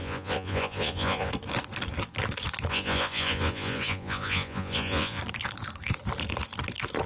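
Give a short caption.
Close-miked chewing of partly frozen raw silver pomfret (butterfish) sashimi: a steady run of crunches and wet mouth clicks as the cold slices are bitten and chewed.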